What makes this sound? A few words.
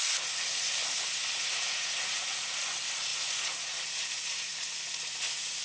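frying meat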